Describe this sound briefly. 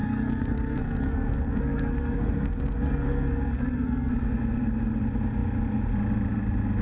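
Suzuki Inazuma GW250's 248 cc parallel-twin engine pulling through the gears on the move. Its pitch rises under acceleration and drops back at each shift, several times, over a steady rumble of wind and road noise.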